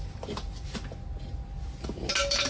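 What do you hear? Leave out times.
Steel tire spoons clinking and scraping against the metal rim of a Kaabo Wolf King scooter's rear hub motor as the tire is levered off: scattered sharp metallic clinks.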